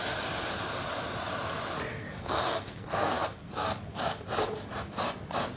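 Liqui Moly Sealant Remover aerosol can spraying onto a carbon-coated intake valve, faint: one steady spray for about two seconds, then a run of short bursts.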